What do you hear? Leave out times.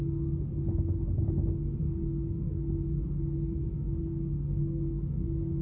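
Steady drone inside an airliner cabin on the ground before takeoff.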